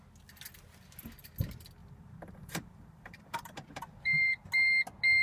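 Car keys jangling and clicking as the key goes into and turns in the center-console ignition of a 2014 Smart Fortwo Electric Drive, with no motor sound from the electric drive as it switches on. About four seconds in, the dashboard chime starts beeping, even high beeps about two a second, louder than the key noise.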